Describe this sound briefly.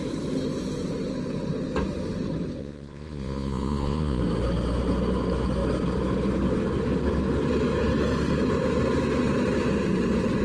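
JCB 3DX backhoe loader's four-cylinder diesel engine running steadily under load, with water splashing as the loader bucket pours river water over the machine and the wheels push through the river.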